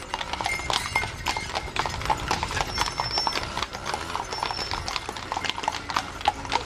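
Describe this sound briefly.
Horses' hooves clip-clopping on asphalt, many horses at once, as mounted riders and a horse-drawn carriage pass close by.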